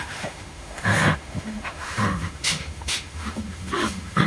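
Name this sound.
puppy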